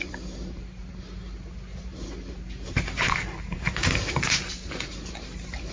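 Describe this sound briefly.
Beagle chewing and gnawing on a spiky rubber bone toy.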